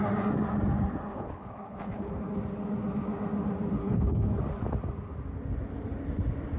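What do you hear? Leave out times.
Fire apparatus driving past.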